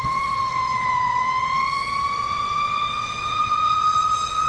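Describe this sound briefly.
Several fire truck sirens wail at once, their pitches rising, falling and crossing one another.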